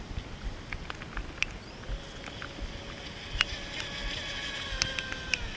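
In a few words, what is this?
RC boat motor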